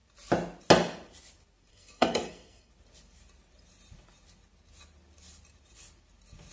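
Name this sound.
cloth wiping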